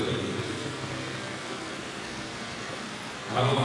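A man's amplified speech trails off, then a steady, even hiss fills a pause of about three seconds before his voice comes back near the end.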